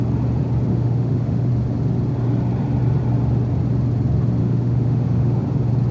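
Steady low room hum with no other events.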